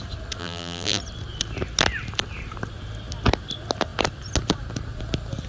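Scattered sharp clicks and taps from hands handling fishing line, hook and bait, a dozen or so irregularly spaced, over a low steady outdoor background with a faint bird call.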